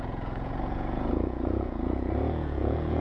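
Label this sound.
motorcycle engine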